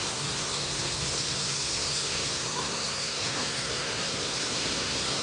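Self-service car-wash pressure-washer wand spraying a continuous high-pressure jet: a loud, even hiss with a steady low hum under it.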